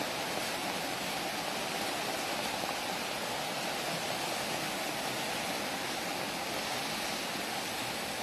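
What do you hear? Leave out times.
Muddy floodwater from a landslide pouring across a hill road like a river: a steady, unbroken rush of water.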